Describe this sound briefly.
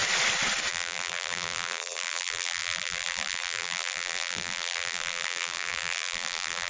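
Turmeric-and-ginger-garlic-marinated prawns sizzling as they fry in hot oil in a kadai, a steady hiss.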